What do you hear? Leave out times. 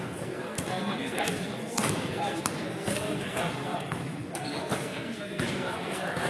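Basketballs bouncing on a hardwood gym floor, with indistinct chatter from many voices throughout.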